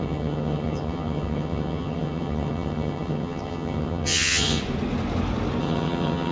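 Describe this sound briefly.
EMD GP9 diesel locomotive running at low speed as it rolls up to the crossing, with a steady low engine rumble.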